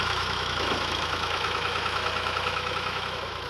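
Tractor diesel engine running steadily as it pulls a loaded trailer up a steep slope, its front wheels lifting under the load. The sound breaks off suddenly near the end.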